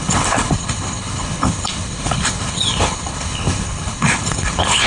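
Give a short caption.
Close-up rustling, scraping and small clicks of hands working coir cord and bark around a cut kithul palm flower stalk.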